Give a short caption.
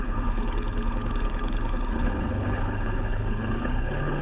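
Quad bike (ATV) engine idling close by with a steady pulsing beat.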